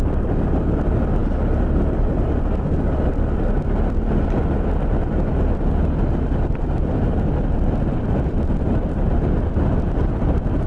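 Wind rushing over the microphone of a rider's camera on a moving motorcycle, with the motorcycle's engine running underneath. A steady, even noise that does not change.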